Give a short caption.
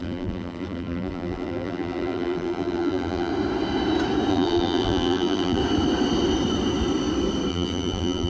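Helsinki Transtech Artic low-floor tram rolling past on street rails. The rumble swells as it comes close and fades as it goes by.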